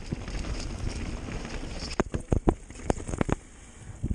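Mountain bike riding down a dirt trail: tyres rolling with a steady low rumble, and a run of sharp clacks and knocks from the bike jolting over bumps from about two seconds in, with a couple more near the end.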